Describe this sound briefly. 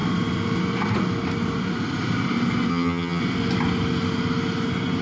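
Excavator diesel engine and hydraulics running steadily.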